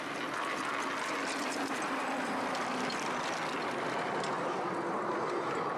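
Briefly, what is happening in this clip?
Miniature ride-on steam train passing close by, the locomotive and its passenger carriages running on the rails with a rapid, irregular clicking.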